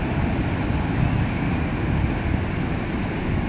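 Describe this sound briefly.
Steady wash of ocean surf breaking over rocks, with wind buffeting the microphone in low rumbling gusts.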